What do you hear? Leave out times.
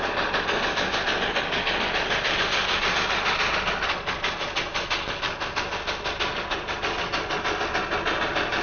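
Narrow-gauge Darjeeling Himalayan Railway steam locomotive working a train uphill: rapid exhaust chuffing with steam hiss that swells and fades.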